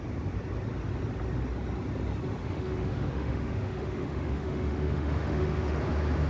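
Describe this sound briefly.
Steady city traffic rumble heard from high up, with a faint steady hum.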